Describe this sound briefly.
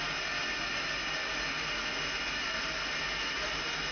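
Mori Seiki NL3000 CNC turning centre doing C-axis milling: the live-tool spindle and axis drives run with a steady multi-tone whine while the cutter mills the part held in the chuck.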